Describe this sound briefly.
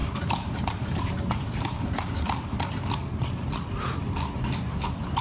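A horse's hooves clip-clopping in a steady rhythm on stone paving as it pulls a carriage, over a steady low rumble.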